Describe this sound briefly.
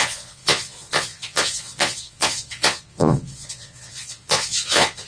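A deck of tarot cards being shuffled by hand.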